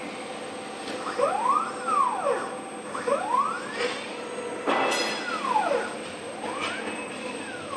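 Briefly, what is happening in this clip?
CNC machine's motors running during a slow automatic tool change.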